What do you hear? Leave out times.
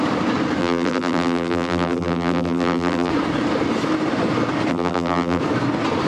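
BNSF intermodal freight train's container and trailer cars rolling past close by: a loud, steady, unbroken noise of steel wheels on rail with a constant low hum.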